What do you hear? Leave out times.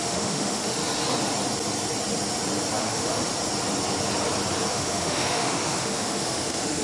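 CNC wood router running its automatic tool-length measurement: a steady mechanical hum of its motors and drives, holding several even tones, with a few faint short hisses.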